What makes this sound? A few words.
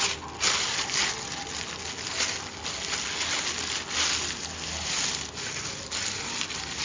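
plastic bag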